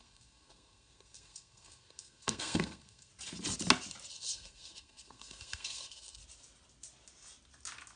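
Compressed horse feed pellets rattling and pouring in a plastic feed scoop: two short clattering bursts about a second apart, starting about two seconds in, then softer rustling of the scoops being handled.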